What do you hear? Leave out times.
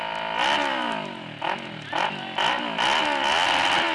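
Motorcycle engine idling steadily.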